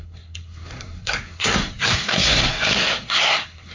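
Milwaukee M12 stubby 3/8-inch cordless impact wrench run in several short bursts about a second in, removing a car wheel's lug nut.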